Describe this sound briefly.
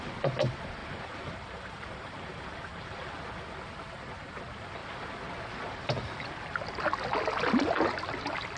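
Canoe on a creek: two swishing, splashing paddle strokes in the water, and a few sharp knocks on the canoe.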